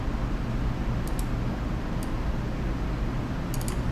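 A handful of faint computer mouse clicks as trend lines are redrawn on a chart, with a small cluster near the end, over a steady low hum of room noise.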